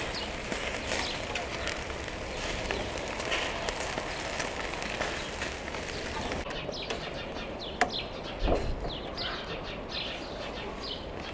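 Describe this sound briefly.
Small birds chirping over and over.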